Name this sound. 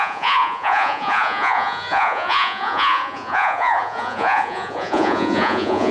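dog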